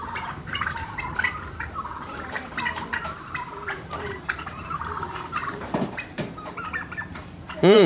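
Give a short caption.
A flock of domestic turkeys calling, many short overlapping calls.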